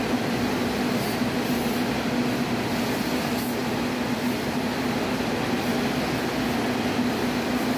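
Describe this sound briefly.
Muratec 21C automatic yarn winder running: a steady, loud machine din with a constant hum under it and occasional faint ticks, with no let-up.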